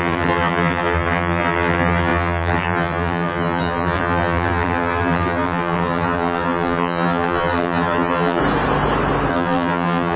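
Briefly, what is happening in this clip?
Heavy truck's engine running steadily with a low hum, under a steady rushing noise.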